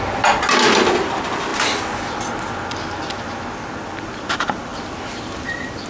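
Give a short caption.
Kitchenware clinking and knocking: chopsticks and a frying pan tapping against a ceramic bowl while fried tofu is plated.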